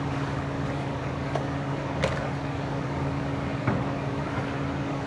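Steady low hum of a running machine, with two light clicks about two seconds and four seconds in.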